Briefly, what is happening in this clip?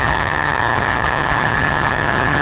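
Jet airliner engines running: a steady rumble and hiss.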